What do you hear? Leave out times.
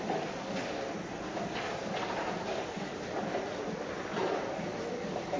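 Street ambience.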